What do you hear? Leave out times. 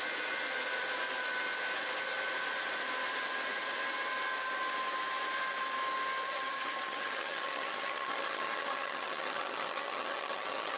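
Dry high-speed turning of Inconel 718 with an SX7 SiAlON ceramic insert on a lathe: a loud, steady cutting hiss with several whining tones that creep slightly higher in pitch.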